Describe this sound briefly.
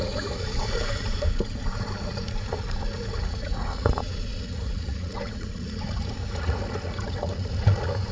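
Water heard from underwater as a snorkeler goes down.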